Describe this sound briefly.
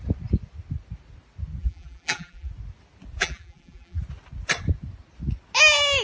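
A girl's karate kata done with force.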